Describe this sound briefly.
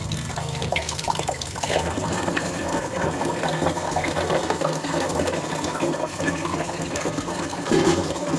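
Tap water running into a metal bowl of split black gram while a hand stirs and rubs the lentils to wash them.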